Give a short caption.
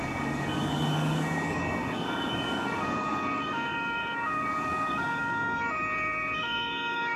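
Two-tone sirens (Martinshorn) of several German fire engines sound together, their alternating high and low notes overlapping out of step, over the rumble of the trucks' engines as they drive past.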